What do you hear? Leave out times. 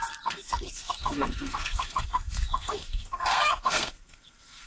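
Chickens clucking, with many short calls throughout.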